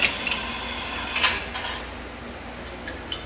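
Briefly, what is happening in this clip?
Steady low machine hum from an espresso bar, with a few sharp metallic clinks of the espresso machine's portafilter, pitcher and cups as the barista works at the group head.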